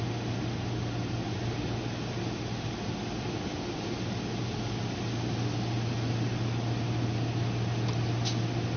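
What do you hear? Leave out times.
A touchless conveyor car wash spraying presoak and soap over the car, heard muffled from inside the cabin. A steady low hum sits under a noisy wash of spray that swells and eases as the car moves along, with a few faint ticks.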